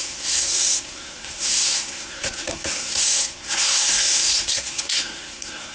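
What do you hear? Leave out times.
Hands rubbing and smoothing a patterned paper panel flat onto a card base.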